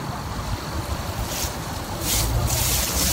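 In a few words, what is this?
microphone noise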